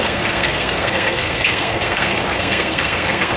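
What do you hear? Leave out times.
Steady rain falling on pavement and grass, with scattered sharper drop hits close by.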